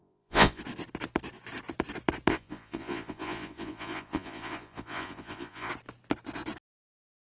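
Pen scratching on paper as it writes a line of text, a rapid run of short scratchy strokes starting about half a second in with a sharp first touch. It stops abruptly near the end.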